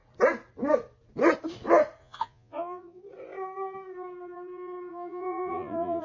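A dog gives five short barks in quick succession, then a dog holds one long steady howl for about three and a half seconds that drops in pitch just before it ends.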